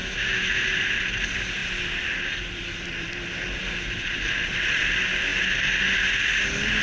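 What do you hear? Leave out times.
Snowmobile engine running while the sled travels along a trail, mixed with track and wind noise.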